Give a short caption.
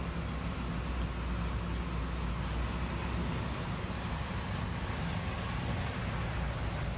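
Caterpillar hydraulic excavator's diesel engine running steadily with a deep low rumble that swells at times as the machine works.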